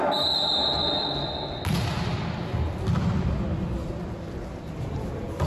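Volleyball rally in a large indoor hall: the ball is struck sharply about two seconds in and again near the end, over a steady low hall rumble. Before the first hit, a high thin tone holds for about a second and a half.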